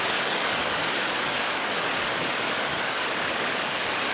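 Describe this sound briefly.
Mississippi River floodwater rushing and churning through the open gated bays of a concrete flood-control spillway, making a loud, steady rush of white water.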